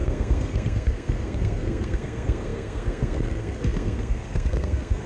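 Model train wheels rolling along the track, a steady close-up rumble with irregular clicks and clatter over rail joints and turnouts, picked up by a camera riding on the train, over the background noise of the show hall.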